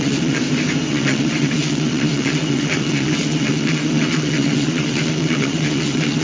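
Conklin Duragraph fountain pen's medium steel nib scratching across notebook paper in quick, faint strokes, several a second, over a steady low hum.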